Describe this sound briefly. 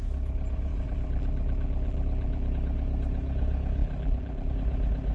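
A series of knocks and clicks from the forklift cab.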